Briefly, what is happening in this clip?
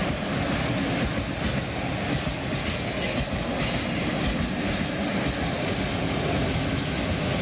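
Freight train of open wagons rolling steadily past: a dense, continuous rumble with wheels clicking over the rail joints and a few brief higher metallic squeals.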